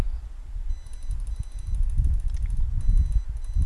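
Low, uneven background rumble with a faint high-pitched whine that comes and goes.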